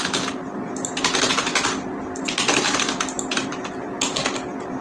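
Computer keyboard being typed on fast, keys struck at random, in several quick bursts of keystrokes with short pauses between.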